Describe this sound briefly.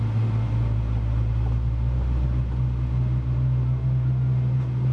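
Boeing 777-300ER's GE90-115B turbofan spooling up during engine start, heard through the cabin: a low hum that rises slowly and steadily in pitch over a deep rumble.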